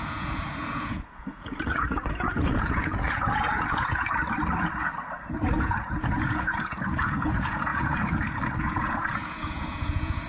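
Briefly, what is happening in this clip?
Scuba diver breathing through a regulator underwater.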